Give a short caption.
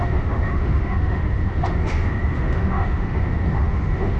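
Electric commuter train running at speed, heard from inside the passenger car: a steady, loud rumble of wheels on rails with a thin, steady high whine over it.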